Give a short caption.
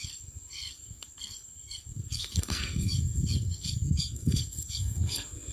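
Outdoor ambience: gusty low rumbling on the microphone with many small birds chirping.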